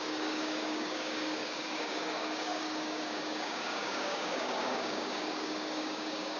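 Indoor swimming pool hall ambience: a steady wash of noise with water sounds in it and a steady low hum, swelling briefly about four and a half seconds in.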